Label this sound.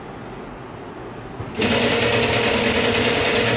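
sewing machine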